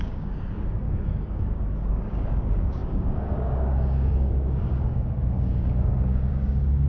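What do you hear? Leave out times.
Road traffic passing close by.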